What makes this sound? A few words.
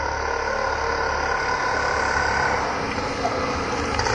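auto rickshaw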